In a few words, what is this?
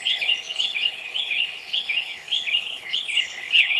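birds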